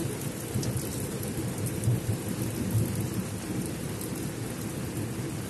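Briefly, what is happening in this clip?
Heavy tropical downpour on palm and broad-leaved foliage.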